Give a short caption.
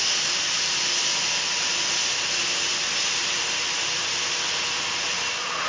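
Yarn warping machinery running steadily, a continuous mechanical hum and hiss.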